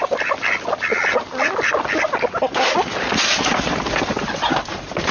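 Chickens calling around the feet, with a burst of rustling noise about three seconds in.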